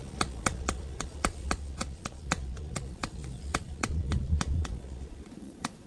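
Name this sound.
flip-flops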